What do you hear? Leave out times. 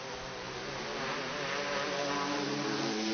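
Outlaw karts racing laps on a dirt oval.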